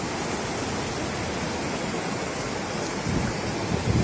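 Muddy floodwater rushing steadily through a breach in an earthen embankment, churning white water from a river in spate breaking through the broken levee.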